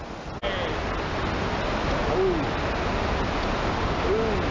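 Steady roar of whitewater pouring down a steep granite slide rapid, the Oceana rapid on the Tallulah River. It comes in louder after a cut about half a second in.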